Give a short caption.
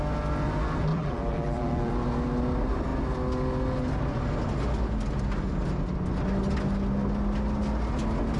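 BMW E36 rally car's engine heard from inside the cabin, pulling hard on a gravel stage, its revs climbing and dropping back again and again. Sharp ticks of gravel hitting the car are scattered through it.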